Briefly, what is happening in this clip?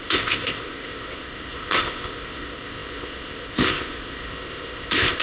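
Machete chopping at bamboo stalks and undergrowth.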